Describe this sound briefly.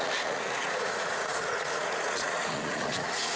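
Wheels rolling over concrete close to the microphone.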